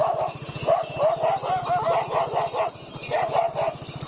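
A dog yapping in quick runs of short, high barks, twice, over the steady low pulse of a motorbike engine running.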